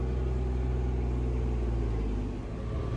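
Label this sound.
UTV engine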